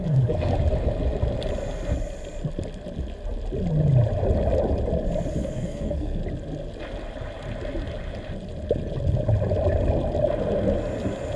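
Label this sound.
scuba bubbles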